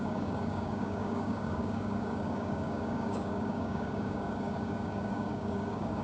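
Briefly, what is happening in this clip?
Blomberg WNF9448 front-loading washing machine running its final spin: the drum spins the load steadily with a constant motor hum.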